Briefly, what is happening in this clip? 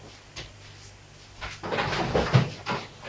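Kitchen handling noise.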